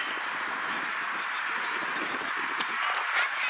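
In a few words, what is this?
outdoor ambience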